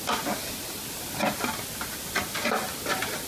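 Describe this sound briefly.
Irregular light clicks and taps of a perfume bottle being taken out of its moulded plastic packaging insert.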